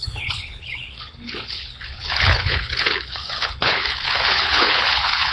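Plastic bag crinkling as it is handled, starting about a second in and growing denser after a sharp click about three and a half seconds in.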